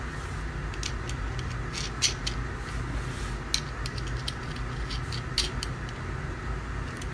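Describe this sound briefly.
Light metal clicks and taps as lock nuts are threaded by hand onto the bolts of a 3D-printed roller block, over a steady low hum.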